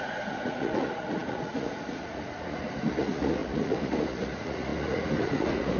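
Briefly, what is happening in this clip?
A JR East E217 series electric multiple unit pulling out of a station.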